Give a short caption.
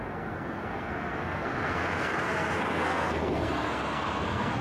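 Jet engines of an Airbus A320 on final approach passing close overhead.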